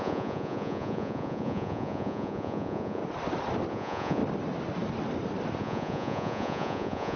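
Muddy floodwater in a desert wash rushing past a concrete bridge pier: a steady, turbulent rush of fast current, running at about 7 or 8 feet per second.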